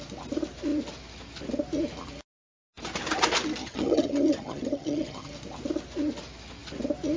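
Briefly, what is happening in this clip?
Pigeon cooing.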